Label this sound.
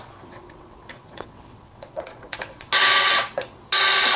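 electric motor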